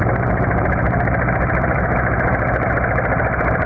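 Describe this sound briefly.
Helicopter hovering and flying low, its turbine engine and rotor running at a steady, even pitch.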